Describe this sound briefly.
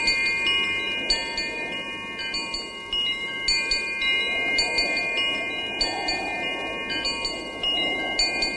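Chime-like ringing tones.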